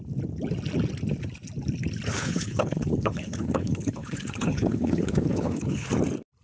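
Water sloshing and splashing against the side of a small boat as a swimmer moves alongside it, with heavy wind buffeting the microphone. A few sharp ticks come in the middle, and the sound drops out for a moment near the end.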